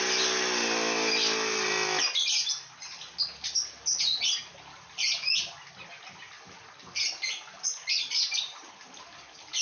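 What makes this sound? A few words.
air compressor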